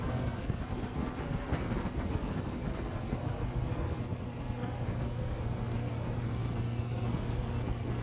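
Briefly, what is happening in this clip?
Yamaha Fazer motorcycle engine running at a steady, unchanging pitch while cruising, with wind rushing over the microphone.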